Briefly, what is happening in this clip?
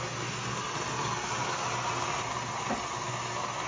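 KitchenAid stand mixer running a grain mill attachment, grinding grain: a steady motor hum under a dense grinding rasp.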